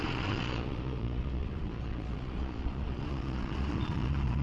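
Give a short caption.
Bus-stand road traffic: bus and vehicle engines running, with horns tooting.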